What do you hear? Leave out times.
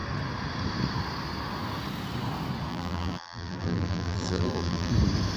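Steady road traffic noise from cars driving past.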